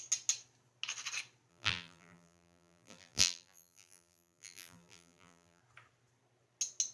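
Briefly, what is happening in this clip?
Edge of a Georgetown flint biface being abraded with a small hand-held tool to prepare the striking platforms.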